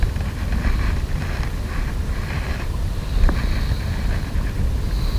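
Wind buffeting an action camera's microphone, a steady low rumble, with a single sharp click about three seconds in.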